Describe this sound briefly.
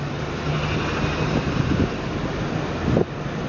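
Single-deck city bus driving past close by, its engine running with a steady hum, with wind buffeting the microphone in a few short gusts.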